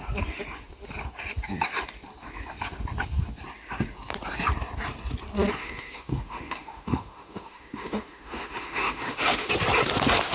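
Two large dogs play-fighting: scuffling and thudding paws on sandy dirt, with growls and panting. The noise is busiest and loudest near the end.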